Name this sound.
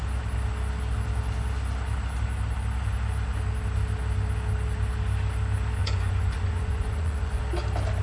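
truck engine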